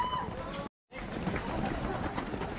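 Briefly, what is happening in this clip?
Many runners' footsteps slapping on a tarmac road, with voices of runners and spectators talking and calling out.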